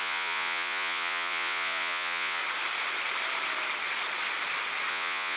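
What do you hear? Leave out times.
Theatre audience applauding steadily, sustained clapping at the close of a ballet number.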